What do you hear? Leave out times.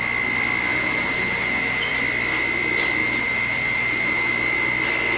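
Room tone: a steady high-pitched electrical whine over a low hum, with a couple of faint clicks.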